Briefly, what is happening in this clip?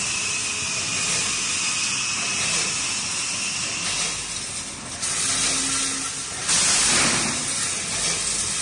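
Metal springs clattering through a 14-head multihead weigher.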